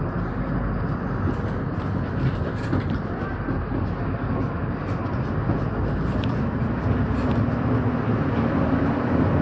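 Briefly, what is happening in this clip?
Cabin noise inside a moving bus.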